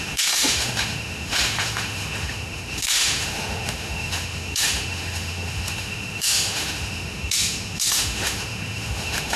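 Dry sticks and branches snapping in sharp single cracks, seven of them at irregular intervals of one to two seconds.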